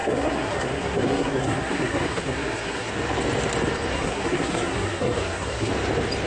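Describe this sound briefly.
CJ 550 jeep under way on a rough dirt track: its engine runs steadily while the body and fittings rattle over the bumps. The low engine hum grows and fades a few times.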